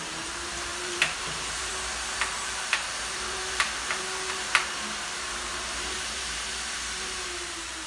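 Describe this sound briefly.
A whirring mechanical noise with a wavering mid-pitched tone, swelling and fading several times.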